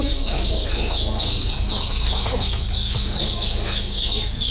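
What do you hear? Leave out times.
Chickens in a pen keep up a steady, rapid chatter of high, falling cheeps, with a low hum underneath.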